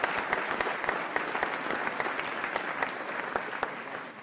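Audience applauding, with a few close individual claps standing out sharply. The applause starts to die away near the end.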